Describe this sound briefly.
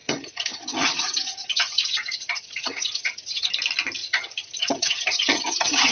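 Katla fish pieces frying in hot oil in a kadai.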